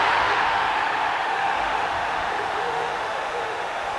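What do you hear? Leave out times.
Football stadium crowd cheering a goal.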